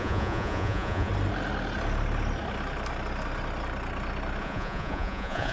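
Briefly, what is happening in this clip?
Fendt Favorit 824's six-cylinder diesel working under plough load through an open exhaust stack.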